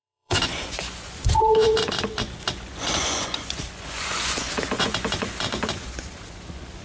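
Audio cutting in from silence with a click. About one and a half seconds in there is a thump with a short low beep, then a run of quick clicks and taps, the handling and tapping noise of a phone's microphone as a live voice stream opens.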